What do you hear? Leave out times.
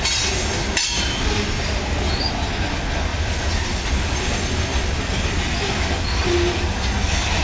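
Freight train of covered grain hopper cars rolling past close by: a steady, loud rumble of steel wheels on rail, with a few sharp clicks at rail joints and brief wheel squeals.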